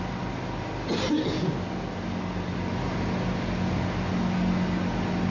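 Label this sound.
cough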